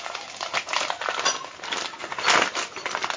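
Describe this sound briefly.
Small clear plastic bag crinkling and rustling in the hands as it is opened, in irregular short bursts.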